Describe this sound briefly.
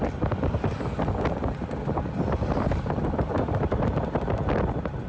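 Road noise of a moving vehicle, heard from on board, with wind buffeting the microphone: a steady rush with frequent small knocks and rattles.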